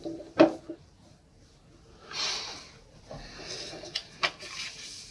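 Soft pastel sticks clicking as they are set down on a hard tabletop, with one sharp click a little under half a second in. A strip of paper then slides across the table with a brief rustling hiss as it is squared up, followed by a few light taps.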